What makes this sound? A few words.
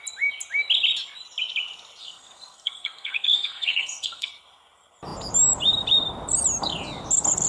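songbird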